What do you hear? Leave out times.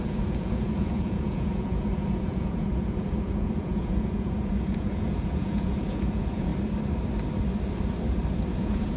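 Steady low rumble inside an Airbus A320's cabin as it taxis after landing, its jet engines at idle. A faint steady hum sits over the rumble.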